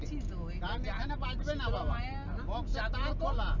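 Steady low rumble of a car's road and engine noise heard from inside the cabin, under a woman talking.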